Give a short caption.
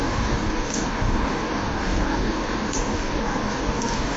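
Paper being folded and creased by hand: soft handling noise with a few light, sharp clicks and taps as fingers press the folds against the table, over a steady low background hiss.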